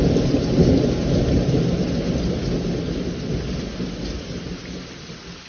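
Rain with low rumbling thunder from a thunderstorm ambience track, fading out steadily and stopping just before the end.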